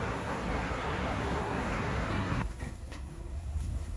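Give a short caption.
Street ambience in several short cuts of traffic noise.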